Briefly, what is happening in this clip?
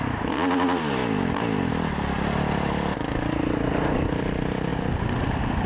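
Single-cylinder four-stroke engine of a Yamaha WR450F supermoto revving up and dropping back several times while riding, its pitch climbing and falling in repeated sweeps.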